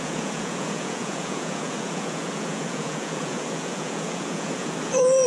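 Steady rush of a small mountain-creek cascade spilling into a pool. A man's short exclamation with a falling pitch comes near the end.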